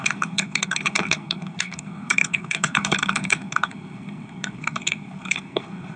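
Typing on a computer keyboard: a quick run of key clicks for about four seconds, then a few scattered keystrokes.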